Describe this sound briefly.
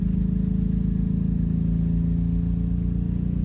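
Bus engine at the rear heard from inside the passenger saloon: a loud, steady drone as the bus drives.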